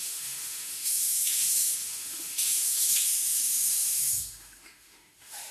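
Bathroom tap running into the sink while water is splashed onto the face to wet it before shaving; the rush of water jumps louder and softer in steps, then stops about four seconds in.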